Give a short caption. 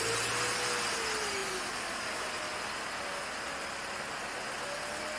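Unimog U 5000's 4.7-litre four-cylinder diesel engine running as the truck crawls over rough ground, its pitch slowly rising and falling with the throttle.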